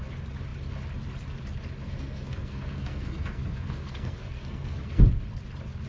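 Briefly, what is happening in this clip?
Steady rain falling.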